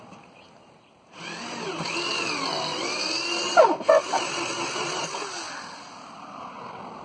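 Power drill running, its motor pitch rising and falling with the trigger as it bores down through the pallet wood toward the roof-rack cross members, with a few sharp knocks around the middle.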